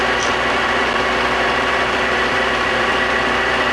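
Mini lathe running steadily in reverse, an even motor and gear hum with a faint steady high tone.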